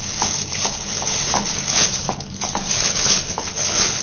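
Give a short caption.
Thin plastic bag crinkling in short, scattered crackles as it is pulled over a glass jar and gathered closed by hand.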